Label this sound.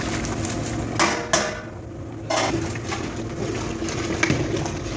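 cooking pot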